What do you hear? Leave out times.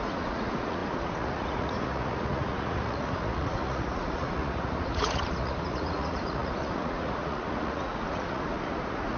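Steady rush of flowing stream water.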